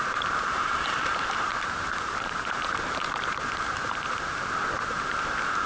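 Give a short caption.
Rain hitting a waterproof camera case: scattered sharp taps of raindrops over a steady, muffled hiss of riding on a wet road, all heard through the sealed housing.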